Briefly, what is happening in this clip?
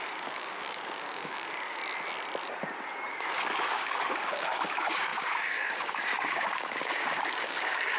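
Steady rush of a flowing river.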